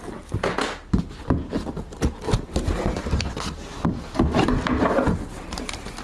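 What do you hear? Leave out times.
Cardboard box being opened by hand, with brown packing paper inside rustling and crinkling and the cardboard scraping, among many sharp clicks and knocks.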